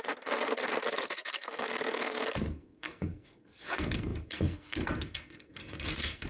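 A metal key worked rapidly in and out of a sticking almirah lock freshly sprayed with WD-40, clicking and scraping inside the lock for about three seconds. After that come scattered soft knocks and rubs as the key is wiped with a cloth and pushed back in.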